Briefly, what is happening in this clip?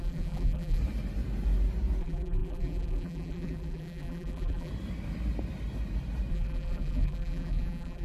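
Freight train of four-bay hopper cars rolling past, a steady low rumble.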